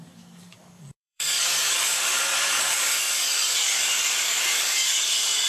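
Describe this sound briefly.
Angle grinder with a thin cut-off disc cutting through a steel chainsaw bar, a steady high hiss.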